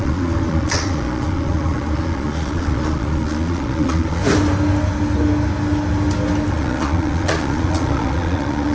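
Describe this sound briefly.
A steady machine hum over a low rumble, with scattered sharp clicks and knocks.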